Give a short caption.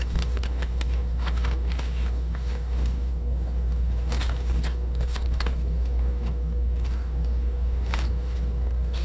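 Cotton kitchen napkins rustling as they are unfolded and handled on a counter, with scattered soft taps, over a steady low hum.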